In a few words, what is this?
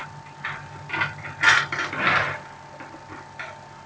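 screws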